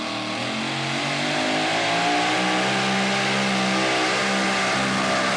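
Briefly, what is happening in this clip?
Supercharged engine of a super modified four-wheel-drive pulling truck running hard under load down the track.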